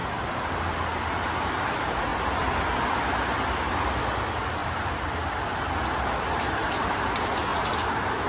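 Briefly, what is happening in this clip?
Steady road traffic on the bridge's roadway, a continuous drone of passing cars.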